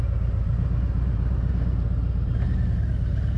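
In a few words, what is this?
motorcycle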